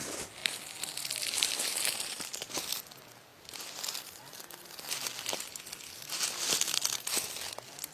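Close rustling and crinkling right at the microphone, in several bursts with scattered clicks, as the filming device is moved about.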